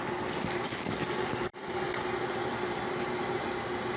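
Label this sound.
bird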